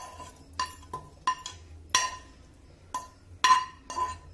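Steel spoon scraping and tapping fried onions and green chillies out of a non-stick pan into a steel mixer-grinder jar: a string of sharp metal clinks, about nine, each with a short ring.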